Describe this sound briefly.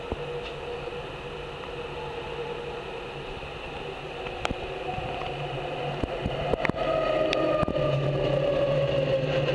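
Vancouver SkyTrain approaching and drawing close, getting steadily louder.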